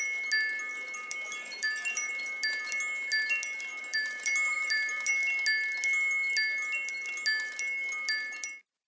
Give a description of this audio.
Aluminium windmills with tuned pentatonic chimes. Close-up. Aluminium windmills with tuned pentatonic chimes. Close-up